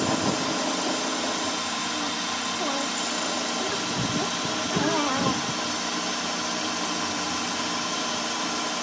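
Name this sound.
lathe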